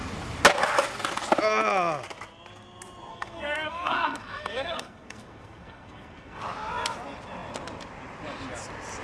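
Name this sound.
skateboard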